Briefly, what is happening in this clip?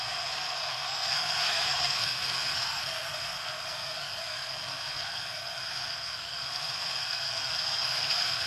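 Steady wind noise over a camera riding on a moving motorcycle, with the bike's engine running underneath.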